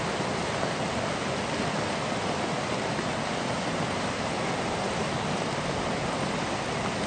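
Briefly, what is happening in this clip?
Flood-swollen river rushing past as a fast muddy torrent: a steady, dense noise of rushing water that does not let up.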